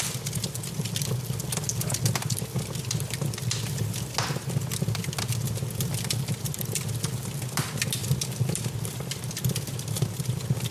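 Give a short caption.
Wood fire crackling in an open fireplace: irregular sharp pops and snaps over a steady low rumble from the burning logs.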